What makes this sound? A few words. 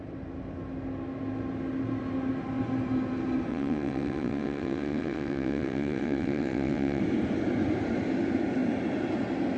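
freight train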